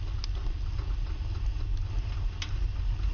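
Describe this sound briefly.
Campfire of split logs burning.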